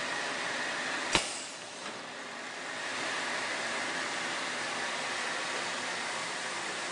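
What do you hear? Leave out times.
A 10 kW A&G radio-frequency bar welder running with a steady airy hiss.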